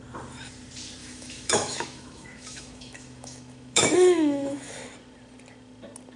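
A spoon clicking and scraping against a bowl as a toddler scoops food, with a short vocal sound from the child, falling in pitch, about three and a half seconds in, the loudest thing here. A faint steady hum runs underneath.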